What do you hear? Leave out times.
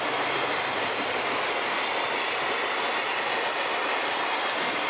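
A train passing over a level crossing: a long, loud rush of wheel-on-rail noise with clickety-clack. A steady warning tone.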